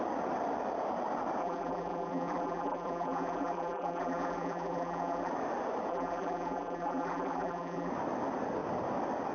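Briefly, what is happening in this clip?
SNCF BB 26000 electric locomotive hauling a Téoz passenger train running through a station at speed. The steady rush of wheels on rail grows louder as the train comes up.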